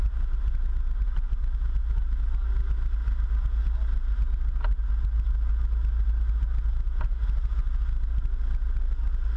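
Sport-fishing boat's engines running with a steady low rumble, as the boat churns through its wake. Two short sharp clicks come about four and a half and seven seconds in.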